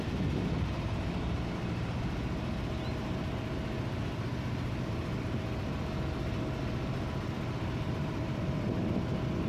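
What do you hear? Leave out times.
Motor boat's engine running steadily under way, with a constant low rumble and a faint steady hum.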